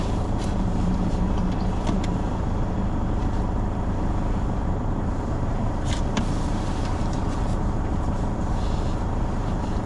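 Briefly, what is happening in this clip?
Car engine idling steadily while the car sits stationary, heard from inside the cabin as a constant low rumble.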